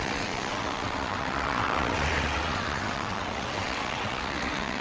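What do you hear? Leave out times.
Steady road traffic.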